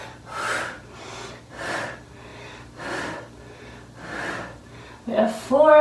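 A woman breathing hard from exertion while holding a deep squat and pulsing in it: four audible breaths, about one every second and a bit. A spoken word begins near the end.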